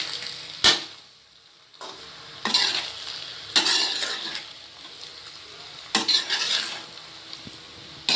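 A spatula stirring and tossing penne pasta in a wide metal kadai, scraping along the pan in strokes every one to two seconds, with a sharp knock against the pan about a second in. A low frying sizzle runs underneath.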